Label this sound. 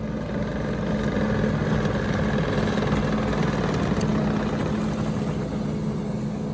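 loader engine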